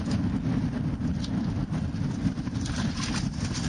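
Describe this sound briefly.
Wind buffeting a helmet-mounted camera's microphone on a fast mountain-bike descent down a dirt trail: a loud, steady rumble.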